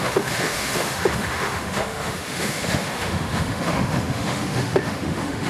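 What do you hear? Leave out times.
Steam locomotive No. 34059, a rebuilt Southern Railway Battle of Britain class 4-6-2, hissing steadily as it vents steam at a standstill.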